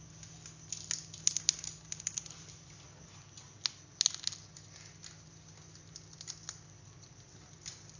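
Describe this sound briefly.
Indian ringneck parakeets cracking and crunching peanut shells in their beaks.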